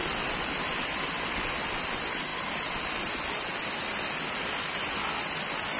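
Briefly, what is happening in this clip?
Compressed air hissing steadily through a pneumatic interior cleaning gun as it sprays cleaning solution from its bottle into a carpet car floor mat.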